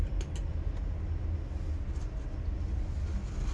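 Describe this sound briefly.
Steady low background rumble, with a few short sharp clicks scattered through it.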